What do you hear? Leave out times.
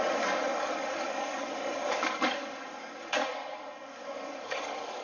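Skateboard wheels rolling on smooth concrete, fading as the board moves away, with sharp clacks of the board striking the ground.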